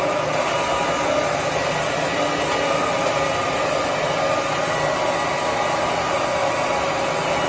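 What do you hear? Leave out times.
Hair dryer blowing steadily, an even rush of air with a faint steady motor whine.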